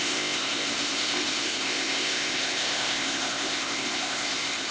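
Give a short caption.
iRobot Roomba robot vacuum running: a steady, even whirring hiss from its motor and brushes that does not change in level.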